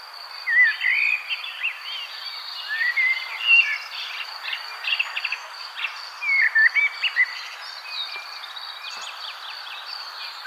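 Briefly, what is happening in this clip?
Birds chirping in many short, quick calls over a steady high insect trill, a nature-sounds ambience.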